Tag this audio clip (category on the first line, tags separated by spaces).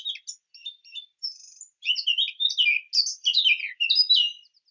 Sound effects > Animals
Bird birds blackcap chirp field-recording morning nature songbird